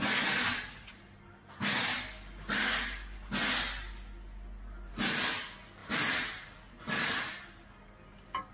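A series of about eight short scraping strokes, roughly one a second with a couple of longer gaps, from hand work on the steel slider mounting under the vehicle.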